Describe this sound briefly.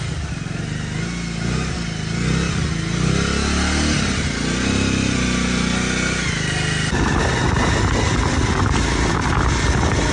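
A motor vehicle on the move.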